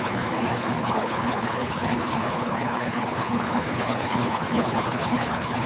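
Black Sharpie marker rubbing back and forth on watercolour paper as a solid black shape is filled in: a soft, steady scratching. A steady low hum runs underneath.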